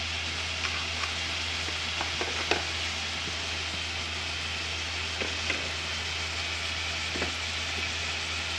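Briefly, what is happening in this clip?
Chicken pieces and spice powder sizzling steadily in a metal pot on the heat, over a steady low hum, with a few light clicks.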